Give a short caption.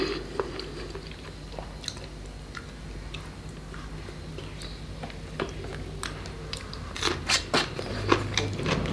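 Close-up eating sounds of rice and curry eaten by hand: chewing with wet mouth clicks and smacks, and fingers gathering food from a steel plate.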